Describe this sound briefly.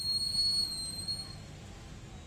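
Steady low rumble of road traffic.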